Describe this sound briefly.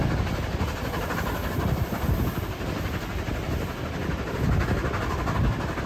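Carriage of a steam-hauled heritage train running along the line, heard from an open carriage window. The wheels clatter over the rails under a steady rush of track and wind noise, with irregular low surges throughout.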